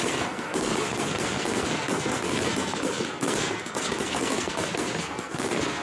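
Fireworks going off in a rapid, continuous run of bangs and crackles as aerial shells burst one after another.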